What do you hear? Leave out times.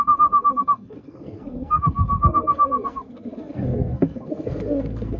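Botosani tumbler pigeons cooing, low and wavering throughout.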